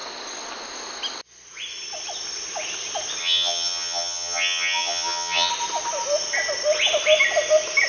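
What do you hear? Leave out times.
Tropical forest ambience: several birds calling, chirping and trilling over a steady high-pitched insect drone.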